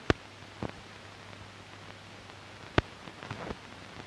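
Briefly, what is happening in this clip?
Crackle and sharp pops of an old newsreel soundtrack over a stretch with no sound recorded, above a faint hiss and low hum.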